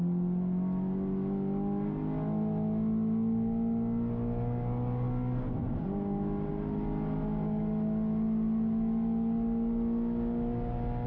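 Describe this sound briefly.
Touring 4 race car engine running hard on track, its pitch climbing slowly under load.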